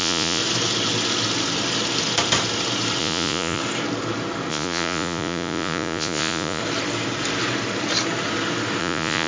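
Chicken in spice paste sizzling in a wok over a steady low hum, as a metal spatula stirs in basil leaves and now and then clicks against the pan.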